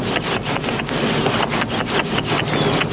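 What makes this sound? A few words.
brush rustling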